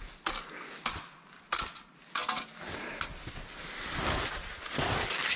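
A series of sharp wooden cracks and knocks, about six in the first three seconds, as an old resin-tapping funnel is knocked loose from a pine trunk. Then a denser shuffling noise of skis moving through snow.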